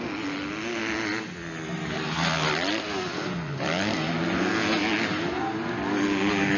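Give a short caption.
Several 250cc motocross bikes racing past close by, their engines revving hard, dropping off and climbing again over and over as the riders work the throttle over the jumps.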